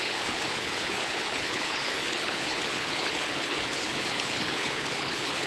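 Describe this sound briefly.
Steady outdoor background hiss, even throughout.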